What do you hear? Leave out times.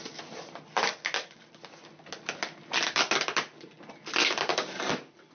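Plastic wrapping and adhesive tape being crinkled and pulled off a small cardboard box. The sound comes as irregular bursts of rustling and crackling with a few louder rips, and the box is heavily taped.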